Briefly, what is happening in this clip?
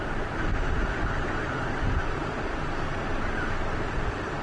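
Hot air rework station blowing on a small voltage regulator chip: a steady rush of air with an uneven low rumble.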